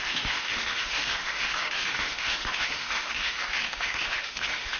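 A congregation applauding: many hands clapping together without a break.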